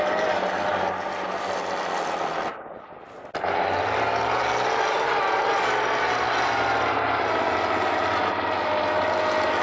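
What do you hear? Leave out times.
Trial truck's engine running hard under load as the truck climbs a steep gravel slope, with wavering pitch as the revs shift.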